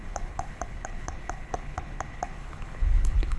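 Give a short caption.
Close-miked ASMR mouth sounds.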